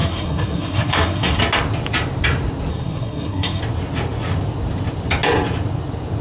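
Ball-peen hammer tapping a half-bucked aircraft rivet outward through the aluminium fuselage skin, to pull a dented crater around the rivet back out. Light clicks of handling first, then a sharper metallic knock about five and a half seconds in and a louder one just before the end.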